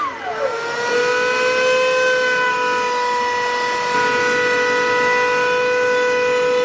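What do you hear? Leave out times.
Power woodworking tools cutting boards in three spliced stretches.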